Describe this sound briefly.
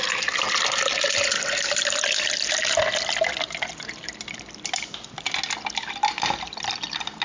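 Water pouring into a glass or bottle with ice in it, the pitch rising steadily as it fills.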